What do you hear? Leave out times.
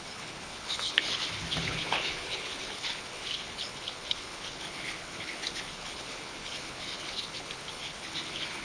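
Handling noise from a SOG Trident folding knife being worked in the hands.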